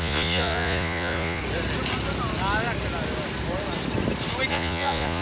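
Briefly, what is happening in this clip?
An engine idling steadily under scattered men's voices calling out, with a few sharp knocks.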